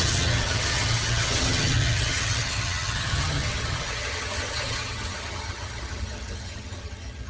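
Gas-shielded arc welding on the steel bike frame: a loud, steady crackling hiss over a deep electrical hum that starts abruptly and dies away about five and a half seconds in. Near the end a person whistles briefly, a short rising-then-wavering tune.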